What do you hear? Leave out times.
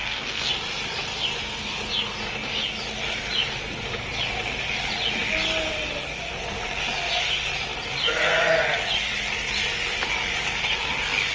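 A sheep-shearing handpiece running steadily through a ewe's fleece, with a steady hum and a dense, fine ticking. Sheep bleat several times over it.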